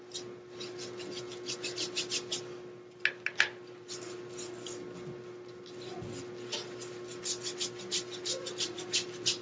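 Paintbrush strokes spreading acrylic paint across paper: faint, quick swishes in irregular runs, coming thicker toward the end, over a faint steady hum.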